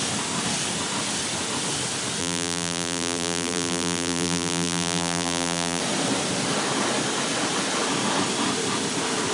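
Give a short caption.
A Kränzle K7 pressure washer's high-pressure water jet spraying onto car paintwork and wheels, rinsing off traffic film remover with a steady, loud hiss.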